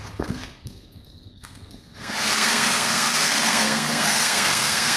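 Media (wood screws, stones and sandblasting grit) churning inside a rotating 270-litre steel compressor tank on a home-made, wiper-motor-driven tumbler: a steady rushing noise that sets in about two seconds in, after a few light clicks of handling.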